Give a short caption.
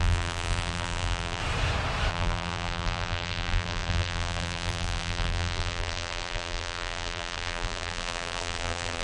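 Jet engines of a Boeing 737-900ER on final approach: a steady rushing jet noise over a deep rumble.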